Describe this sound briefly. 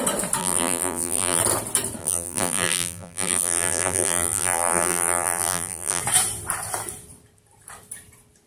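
Aluminium drink can pushed and rolled across a wooden floor by a sun conure.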